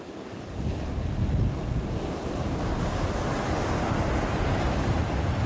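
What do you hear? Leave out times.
Sea waves breaking and washing up a sandy beach, a steady surf that swells and eases with each wave.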